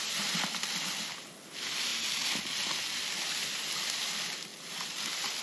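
A handful of cut hay rustling and crackling as it is squeezed and worked in the hands, being felt for moisture. The rustle eases off briefly twice.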